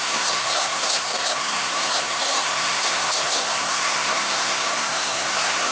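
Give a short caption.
Fried rice sizzling in a wok over a gas burner, with a metal ladle scraping and clicking against the wok as it is stirred and tossed.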